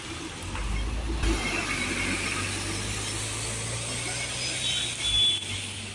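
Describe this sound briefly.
City traffic on a rain-wet road: a steady hiss of tyres and rain.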